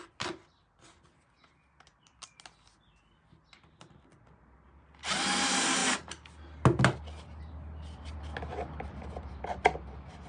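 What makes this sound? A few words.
drill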